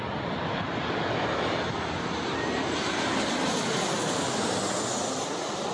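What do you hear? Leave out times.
United Boeing 737-800 twin-engine jet passing low overhead on landing approach.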